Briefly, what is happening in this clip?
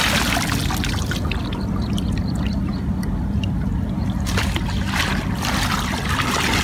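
Woven bamboo fishing basket scooped through shallow lake water, with water splashing and trickling out through the weave in several spells.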